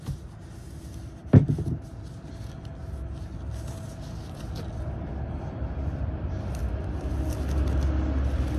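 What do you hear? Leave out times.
Masking tape being handled and pressed down onto canvas.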